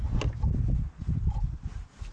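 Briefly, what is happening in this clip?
Stock rubber-and-plastic air intake pipe being worked off the engine and lifted out by gloved hands: irregular rubbing and dull knocking, with a few sharp plastic clicks.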